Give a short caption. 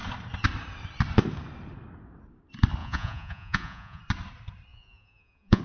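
Fireworks display: aerial shells launching and bursting with sharp bangs that trail off.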